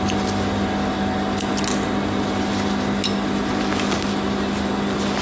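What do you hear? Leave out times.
Steady hum from a Gemsy industrial sewing machine's running motor as denim is handled and shifted under the presser foot.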